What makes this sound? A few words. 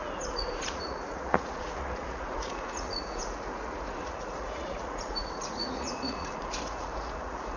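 bird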